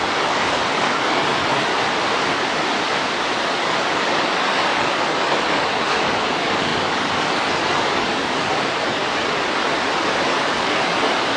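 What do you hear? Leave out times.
Pacific Ocean surf breaking and washing up the beach: a steady, loud rush of water.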